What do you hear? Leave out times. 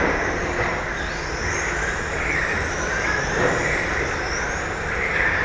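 Several electric RC GT cars with 17.5-turn brushless motors racing round a track: high-pitched motor whines rise and fall over and over as the cars accelerate out of corners and brake into them, layered over one another throughout.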